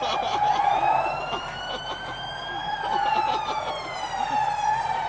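Tyres of a large SUV screeching as it spins donuts on asphalt: a continuous squeal whose pitch slides down, then back up about halfway through.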